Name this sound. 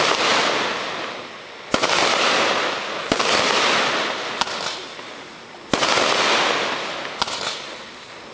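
firework cake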